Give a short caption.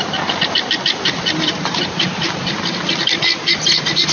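A yearling colt's hooves and people's footsteps crunching on a gravel lane.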